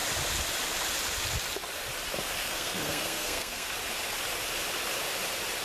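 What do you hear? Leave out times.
Small waterfall spilling onto rocks: a steady rush of falling water, with a few brief low bumps.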